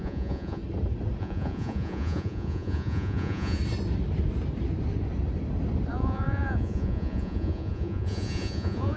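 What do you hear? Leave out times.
Loaded and empty freight cars of a long freight train rolling past close by: a steady rumble of steel wheels on rail, with brief squeals from the wheels now and then.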